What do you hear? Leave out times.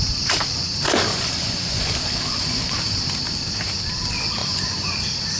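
Steady high insect buzz, with a scattering of short sharp hacks and scrapes from an egrek, a curved sickle blade on a long pole, working at the frond bases and fruit bunch of an oil palm. The strokes come in clusters.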